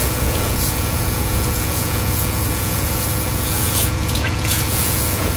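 Vehicle engine running steadily, a low rumble with a steady hum and hiss over it, cut off abruptly near the end.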